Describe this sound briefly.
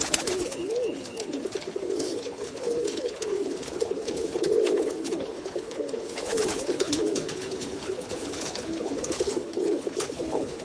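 Several black tippler pigeons cooing continuously, their low calls overlapping without a break.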